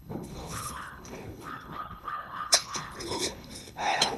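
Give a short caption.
Close-up eating sounds: a person chewing and slurping black bean instant noodles, with wet mouth clicks.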